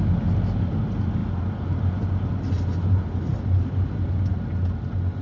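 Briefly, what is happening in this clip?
Inside a moving car: a steady low engine hum with tyre noise from the wet road.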